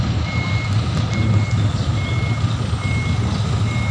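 Heavy-vehicle backup alarm beeping a single high tone about once a second over a diesel engine running.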